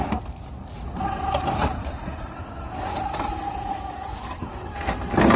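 Element RC Enduro crawler's Hobbywing Fusion brushless motor and drivetrain whining in two stretches as the truck crawls, with a short, loud burst of noise near the end.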